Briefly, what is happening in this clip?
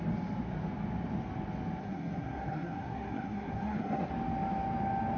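Sanyo Electric Railway 5030 series electric train running at speed, heard from inside the car.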